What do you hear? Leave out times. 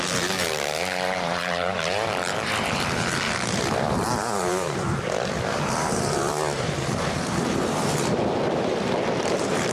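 Several motocross bikes racing at once, their engines revving up and down through the gears and overlapping one another, the pitch rising and falling repeatedly.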